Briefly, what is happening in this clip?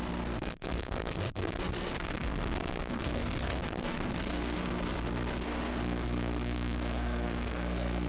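Eachine FPV racing quadcopter's brushless motors and propellers buzzing under changing throttle, loud and distorted, with several pitches shifting together. The sound cuts out briefly a few times.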